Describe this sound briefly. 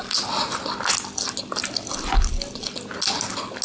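Close-miked eating: crunchy bites and chewing of pizza and grilled chicken.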